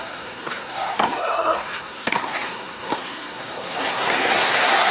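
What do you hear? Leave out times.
Two tennis points on clay.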